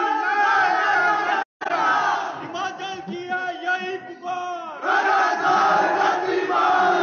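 Crowd shouting slogans together, many voices at once in loud stretches. The sound cuts out for a moment about a second in.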